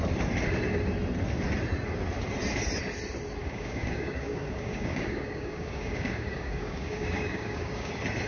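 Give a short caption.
Double-stack intermodal freight cars rolling past at speed. The wheels rumble steadily on the rails.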